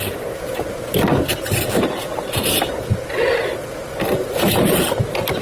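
Traxxas TRX-4 Defender RC crawler climbing over concrete rubble: a faint steady electric whine from its drivetrain, broken by several short scrapes and crunches as the tires grind and slip on the concrete.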